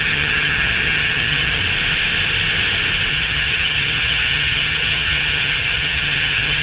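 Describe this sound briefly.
Steady wind rush and road noise on a helmet-mounted camera while riding a BMW R 1200 GS motorcycle, with the boxer-twin engine running low underneath. The engine pitch rises and falls slightly a couple of times.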